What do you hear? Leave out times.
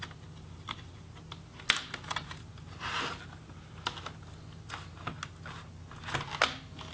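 Plastic clips of an HP Pavilion 17 laptop's palm rest snapping loose as it is pried off the bottom case with a flat tool: irregular sharp clicks and snaps, with a few short scrapes.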